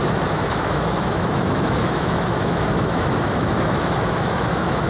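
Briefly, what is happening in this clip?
Steady shoreside ambience of wind on the microphone and water along the strait, with a faint low hum underneath.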